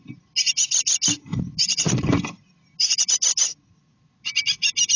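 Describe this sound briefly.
Great tit nestlings in the nest box begging.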